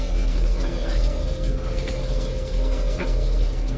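A steady low hum with a held tone above it and a faint hiss, running on unchanged.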